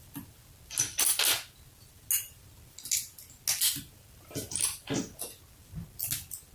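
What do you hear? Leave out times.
Plastic Lego bricks being handled and pressed together: a string of faint, irregular clicks and snaps, some in quick clusters.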